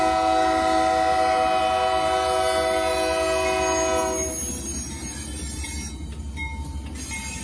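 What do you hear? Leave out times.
Union Pacific GE C44ACM diesel locomotive sounding its multi-chime air horn for a grade crossing.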